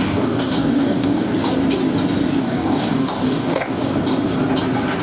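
Steady rushing noise of gas wok burners on a restaurant wok range, with metal ladles clanking and scraping in woks as food is stir-fried, several quick clinks a second.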